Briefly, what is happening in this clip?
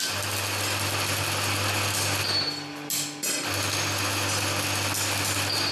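Stick (arc) welding of a steel frame in short tack welds.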